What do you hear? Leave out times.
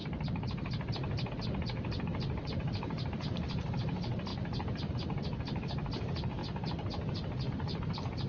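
Insects chirping steadily in a high, fast, even pulsing, over a low steady rumble.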